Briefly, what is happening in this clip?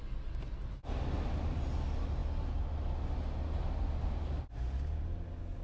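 Jeep driving on the highway, heard from inside the cabin: a steady low engine and road rumble. It comes in several short clips cut together.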